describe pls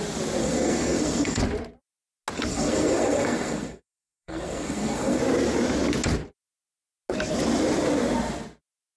Sound effects > Objects / House appliances
DOORSlid-Samsung Galaxy Smartphone, CU Fiberglass Patio Door, Slide Open, Close Nicholas Judy TDC
A fiberglass patio door opening and closing. Recorded at Lowe's.
close, foley, fiberglass, patio, open, Phone-recording, door